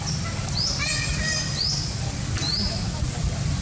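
A bird calling over and over, short chirps that sweep upward and then level off, about one a second. About a second in comes a longer call with many overtones. A steady low rumble of outdoor background noise runs underneath.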